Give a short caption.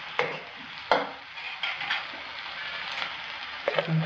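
Noodles sizzling in a frying pan while a steel spoon stirs and tosses them, with repeated sharp clinks and scrapes of the spoon against the pan.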